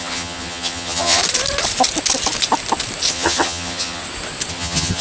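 Chickens clucking, with a burst of short clucks that bend in pitch about half a second in. Sharp clicks are scattered through the calls.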